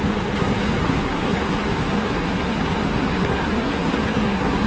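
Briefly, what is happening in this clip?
Steady hum of vehicle engines idling, with a low held tone.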